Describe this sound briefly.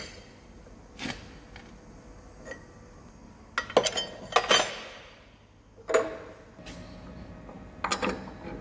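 Scattered metal clicks and clinks of a milling tool being set up: a steel collet pushed into its collet nut, the nut tightened with a hook spanner onto a 5 mm carbide end mill in a tool holder, and the holder fitted into the spindle of a Hafco BM-63VE milling machine.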